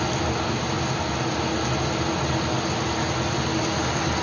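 Steady, even rushing noise with a faint low hum from a lit gas stove burner heating a stainless steel pan of marinade sauce toward a boil.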